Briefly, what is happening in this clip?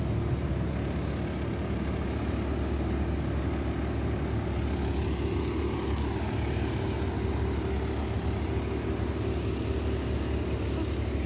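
Heavy diesel engine hum of buses and street traffic, steady and loud.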